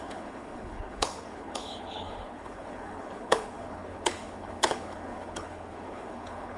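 Sharp mechanical clicks of the piano-key buttons on a Sony CF-1450 radio cassette recorder being pressed, several at irregular spacing, over a low steady hum.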